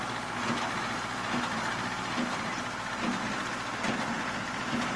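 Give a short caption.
Tractor engine running steadily while it drives a small square baler pressing straw, with the baler's repeated mechanical knocks over the engine hum.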